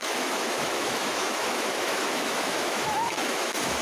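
Steady background hiss of room noise, with a faint click near the start and another near the end.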